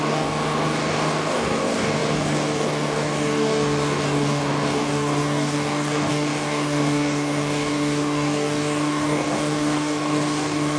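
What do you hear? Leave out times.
Motorboat engine opening up to pull a wakeboarder out of the water.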